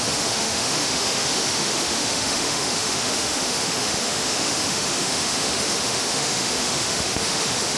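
Steady, even rushing noise with no rhythm or pitch, and one brief click about seven seconds in.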